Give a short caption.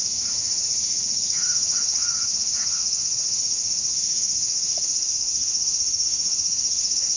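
Loud, steady, high-pitched insect chorus that carries on without a break.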